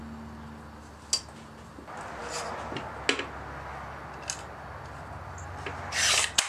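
Short strips of collated nails being handled on a steel bandsaw table and loaded into a Bostitch nailer's magazine: light metal clicks and scraping, then a louder rasping slide just after five and a half seconds in that ends in a sharp click.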